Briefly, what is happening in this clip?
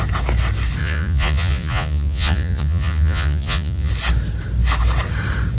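Paper playing cards being pushed one at a time from hand to hand, sliding and ticking against each other in quick irregular flicks, with a few louder snaps late on.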